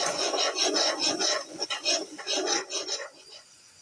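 A metal spoon scraping and stirring curry in a wok, rasping strokes about four times a second that stop a little after three seconds in.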